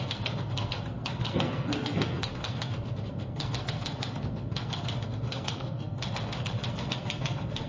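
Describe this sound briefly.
Fast typing on a keyboard, keys clicking in long continuous runs broken by a few short pauses.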